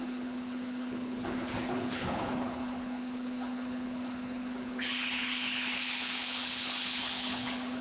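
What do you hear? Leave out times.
CODI-6004 automatic oil filling machine running while it fills a row of plastic jugs.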